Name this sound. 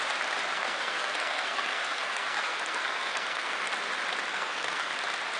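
crowd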